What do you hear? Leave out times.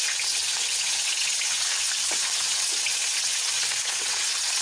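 Catla fish pieces coated in turmeric and chilli sizzling as they shallow-fry in hot oil in a kadai.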